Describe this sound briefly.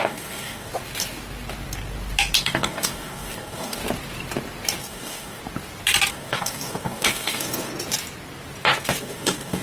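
Irregular small clicks and ticks of thin silver-plated copper wire being wrapped by hand, metal tapping lightly on metal, with a few sharper clicks scattered among quieter ones.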